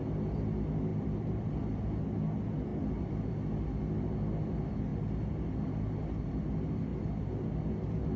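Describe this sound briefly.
Dash 8 turboprop engine and propeller at low taxi power, heard from the cabin seat beside the propeller: a loud, steady drone with a deep propeller hum.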